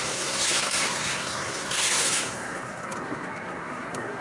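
Water sloshing and splashing in short hissing bursts, twice in the first two and a half seconds, over a steady background of wind and lapping water.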